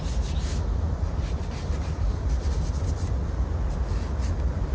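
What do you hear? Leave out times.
Paper towel rubbing along a knife blade in repeated short wiping strokes.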